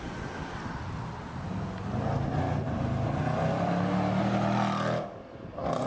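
Range Rover Sport SVR's supercharged 5.0-litre V8 accelerating hard as it drives past, its exhaust note rising and loudest through the middle. It dips briefly about five and a half seconds in and picks up again.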